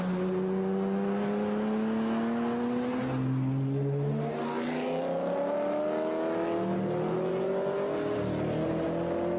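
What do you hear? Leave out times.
BMW car engines accelerating hard from a standstill, revving up through the gears. The pitch climbs in long rising sweeps and drops back sharply at each upshift, several times over.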